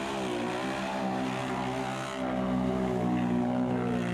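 ATV engine held at high revs, its pitch wavering and then holding steady, as the quad churns through a deep mud hole.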